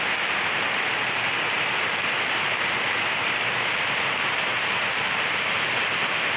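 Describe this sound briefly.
Heavy rain falling steadily on open water and grass, an even, unbroken hiss.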